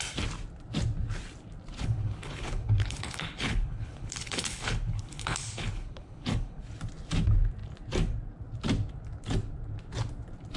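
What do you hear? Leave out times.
Hands kneading, folding and poking thick blue glitter slime, making an irregular stream of small crackles, pops and squishes.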